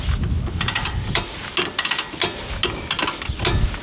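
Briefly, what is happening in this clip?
Ratchet wrench clicking in quick runs as it turns the screw of a C-clamp ball joint press, driving the upper ball joint the last bit into the steering knuckle until it seats. A few low rumbles swell under the clicks.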